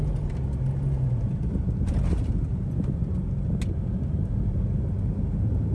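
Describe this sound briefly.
Car engine and road noise heard from inside the cabin while driving: a steady low drone.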